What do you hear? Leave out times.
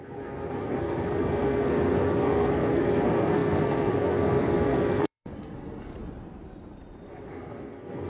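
Steady engine and road noise of a moving vehicle heard from on board, with a constant droning hum.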